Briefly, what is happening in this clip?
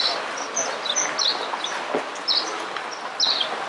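Small birds chirping again and again.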